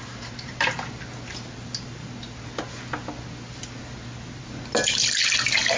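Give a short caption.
Kitchen handling sounds: scattered clinks and knocks.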